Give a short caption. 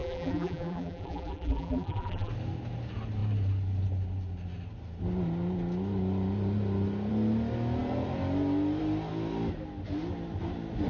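Race car engine heard from inside the stripped cabin while lapping a circuit. It revs hard and climbs in pitch again and again, with sharp drops between the climbs at gear changes and when lifting off for corners.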